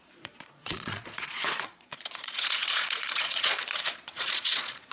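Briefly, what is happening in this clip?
Foil wrapper of a trading card pack being torn open and crinkled in the hands.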